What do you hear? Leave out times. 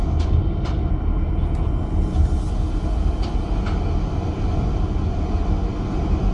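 Steady low rumble of a stern trawler's engines and trawl winches hauling the loaded net up the stern ramp.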